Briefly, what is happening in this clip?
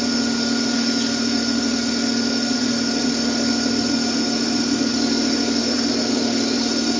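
Steady electrical hum from a stationary Hakone Tozan Railway 2000-series electric train, its auxiliary equipment running while it stands waiting.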